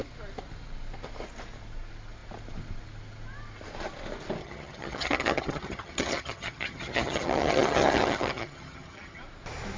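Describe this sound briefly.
Jeep Wrangler Rubicon crawling over wet rocks.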